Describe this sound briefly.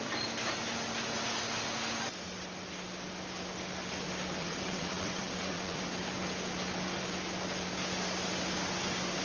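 Printing press running.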